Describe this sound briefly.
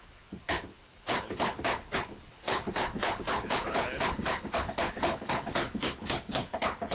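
Hammering.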